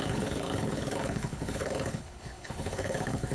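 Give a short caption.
Hand-cranked pasta machine with a spaghetti cutter attachment being turned to feed a dough sheet through.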